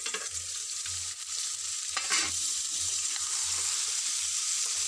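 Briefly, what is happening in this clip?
Fish steaks and pieces of chicken with potatoes sizzling in hot oil in a pan, with a few scrapes of a metal ladle against the pan, over a low hum.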